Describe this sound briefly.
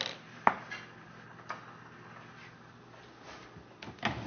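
A few sharp clicks and light knocks of small household objects being handled and set down.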